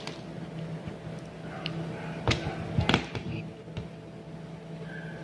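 A few light, sharp clicks of an aari hook needle against beads and a small plastic lid as beads are picked up, the clearest three coming between about one and a half and three seconds in, over a steady low hum.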